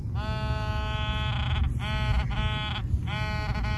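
Orange Garrett Pro-Pointer AT metal detecting pinpointer held in sand, giving a steady buzzing alert tone in three long stretches with short breaks. The tone signals a metal target close to the probe tip, here a buried coin.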